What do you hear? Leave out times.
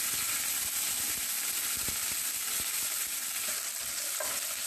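Chopped garlic sizzling in hot oil in a nonstick frying pan, the sizzle starting suddenly as the garlic goes in. A spatula stirs it.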